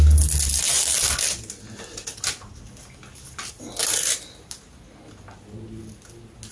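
Nylon zip tie being pulled tight, its ratchet zipping in a long burst over the first second and a half and a shorter burst about four seconds in.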